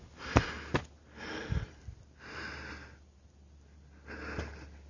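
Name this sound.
breathing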